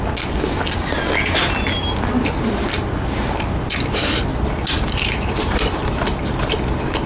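Close-miked chewing of barbecued chicken, with wet mouth smacks and scattered small clicks.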